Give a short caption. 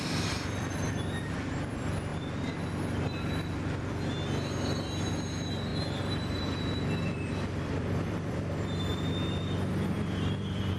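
Steady low mechanical drone of machinery running, with a faint high squeal that wavers in pitch.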